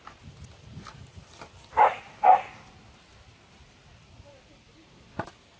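A puppy giving two short barks half a second apart, with light clicks from it playing with an empty plastic bottle and one sharp click near the end.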